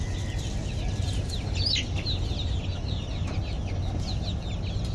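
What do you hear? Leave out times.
A large flock of young chickens peeping continuously: many short, falling peeps overlapping one another, over a steady low rumble.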